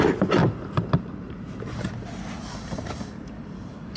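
Handling noise from a phone being moved and set in place inside a car: a quick run of rubbing and knocks on the microphone in the first second, then a few clicks, then a faint steady car-cabin hum.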